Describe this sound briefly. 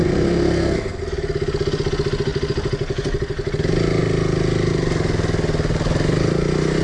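Off-road motorcycle engine revving hard, rising and falling in pitch again and again as the bike labours up a very steep trail.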